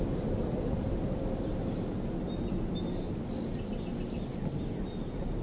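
Steady low outdoor background rumble, with a few faint bird chirps around the middle.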